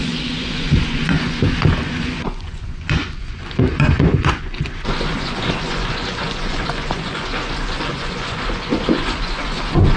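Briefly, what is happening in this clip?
Chicken, carrots and snap peas sizzling steadily in a hot frying pan.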